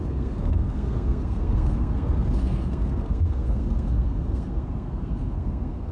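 Car moving slowly on a wet road, heard from inside the cabin: a steady low engine and tyre rumble with a few faint ticks and a brief bump about three seconds in.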